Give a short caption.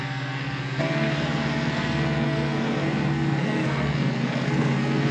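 JCB 270T compact track loader's diesel engine running steadily.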